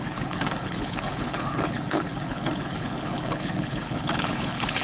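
A small boat's motor idling with a steady low rumble, and a sharp knock about two seconds in.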